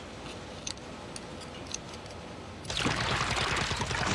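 A few faint light clicks, then about three seconds in, a steady sound of water pouring and splashing at the side of a small boat where a cage of mussels is being handled.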